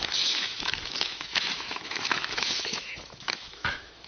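Yellow padded mailer being torn open by hand: crackly paper tearing and crinkling with sharp snaps, stopping near the end.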